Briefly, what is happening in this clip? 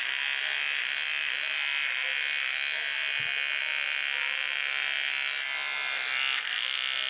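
Oster cordless pet trimmer running with a steady buzz as it clips the fur around a dog's paw pads.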